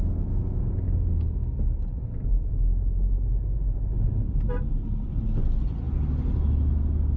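Car driving on the highway: steady low rumble of engine and road, with a short horn toot about four seconds in.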